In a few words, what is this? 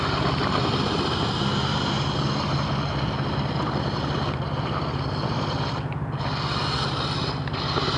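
RC truck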